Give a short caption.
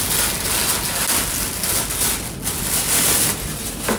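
Crinkling and rustling of a thin plastic packaging bag as the FM antenna wire is unwrapped from it, with a couple of sharper crackles.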